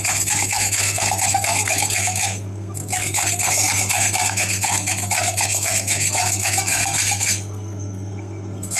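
Carrot being grated on a flat metal hand grater: quick back-and-forth rasping strokes in three runs, with a short break about a third of the way in and a longer one near the end.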